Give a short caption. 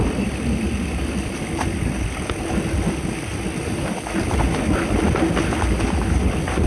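Mountain bike rolling fast down a rough dirt trail: tyre noise on dirt and loose gravel, with the bike rattling and clicking over bumps and wind on the helmet microphone.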